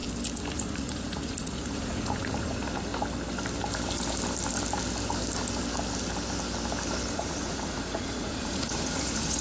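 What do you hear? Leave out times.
Egg-washed, breadcrumbed perch fillets sizzling in lard heated to 350 °F in a pot on the stove, with scattered sharp pops.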